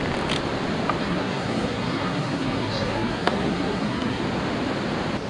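Steady rushing of a river flowing over rocks, with a few faint clicks. The rushing drops lower shortly before the end.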